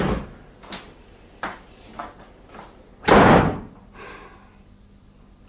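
A door slamming shut about three and a half seconds in, the loudest sound, after a shorter knock at the start and a few light taps between.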